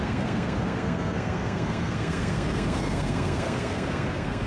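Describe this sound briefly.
Road traffic.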